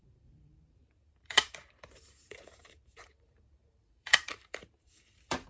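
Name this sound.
hole punch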